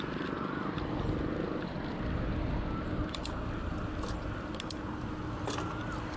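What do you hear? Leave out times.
Road and traffic noise heard while cycling.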